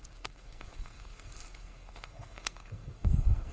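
Light crackles and clicks of dry leaves and twigs being stepped on, with heavier low thumps of handling near the end.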